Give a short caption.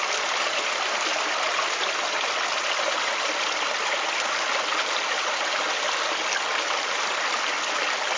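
Small stream splashing steadily over a low step of mossy rocks into a shallow pool: a continuous, even rush of water, light in the bass.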